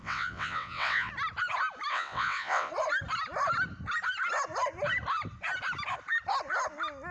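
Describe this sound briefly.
A pack of dogs barking nonstop in a fast, overlapping chorus as they hold a tegu lizard at bay.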